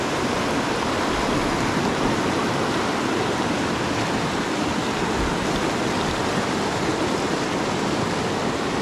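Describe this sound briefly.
River water rushing steadily, a loud and even flowing noise.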